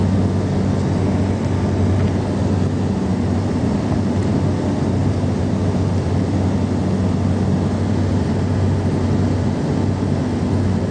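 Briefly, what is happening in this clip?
Cabin noise of a Saab 2000 on final approach.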